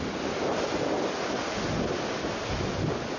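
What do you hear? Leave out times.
Heavy storm surf breaking, with a strong onshore wind buffeting the microphone.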